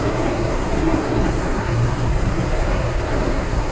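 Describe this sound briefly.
Bus driving at road speed, heard from inside the cab: steady low rumble of engine and tyres.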